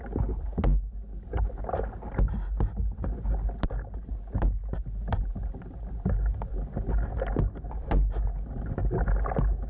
Coquina Beach Mangrove, Bradenton Beach, Florida, USA - Red Mangrove Prop Roots
Contact mics attached to red mangrove prop roots that move against each other with the changing surf.
Florida, United States, 22 March 2021